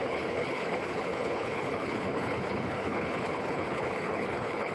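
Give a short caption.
Electric ducted fan of an E-flite F-15 64mm jet running steadily at part throttle, a loud even rushing whir heard right on the airframe, with faint whistles rising and falling now and then.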